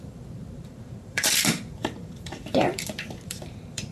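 A makeup product's packaging being opened by hand: one loud, sharp snap about one and a half seconds in, then softer clicks and handling noise.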